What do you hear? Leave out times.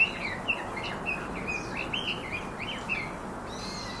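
Birds calling.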